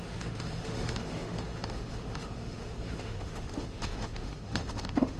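Car cabin on a rutted, snowy forest road: a steady low engine and road drone, with irregular knocks and clatters from the tyres and suspension over the rough surface. A louder knock comes about five seconds in.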